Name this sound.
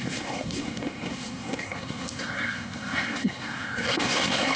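footsteps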